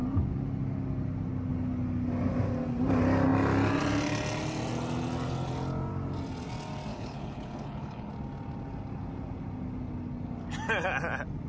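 Dodge Scat Pack's Hemi V8 heard from inside the cabin, accelerating hard about two and a half seconds in with rising pitch and loudness, then easing back to a steady cruising drone.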